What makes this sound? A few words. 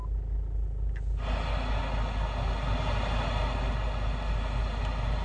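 radio static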